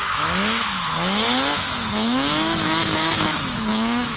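BMW E36 328i's straight-six engine revving up and down several times as the car drifts, with tyre squeal.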